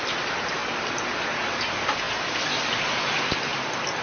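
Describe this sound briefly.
Heavy rain falling steadily, an even hiss with scattered sharper drop ticks.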